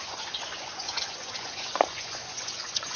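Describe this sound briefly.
Water trickling steadily in a garden water feature.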